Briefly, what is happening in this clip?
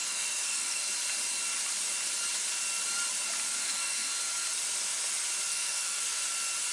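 Shop vacuum running steadily, a high motor whine over rushing air, as its hose nozzle sucks dirt and debris off a wooden board.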